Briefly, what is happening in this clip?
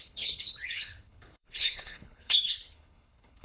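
Caged parakeets giving short, harsh, high-pitched screeches in scattered bursts, about ten in all, with wing flapping in the cage.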